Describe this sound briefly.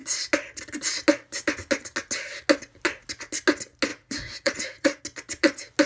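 A woman beatboxing with her lips held wide apart by a dental cheek retractor: a fast, steady run of mouth clicks, pops and hissing hi-hat strokes. With her lips held open she can't make a proper kick drum.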